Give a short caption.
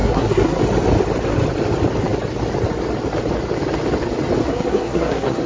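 Motorcycle riding along a road.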